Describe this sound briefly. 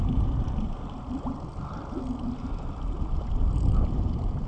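Wind rumbling on the camera microphone over a small boat on choppy open water, with water lapping at the jon boat's hull.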